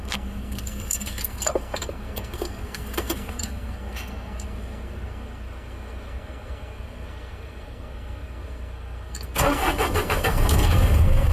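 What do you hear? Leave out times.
Cab door and keys handled, with scattered clicks and knocks.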